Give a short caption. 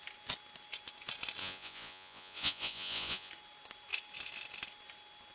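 Small screws being driven into a metal instrument chassis with a hand screwdriver: irregular scratchy clicks, small metal taps and rattles as the screws are handled and turned.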